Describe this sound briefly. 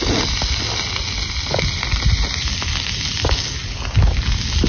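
Chorizo sizzling on a round steel griddle (comal) over a wood fire, with sharp pops and crackles here and there.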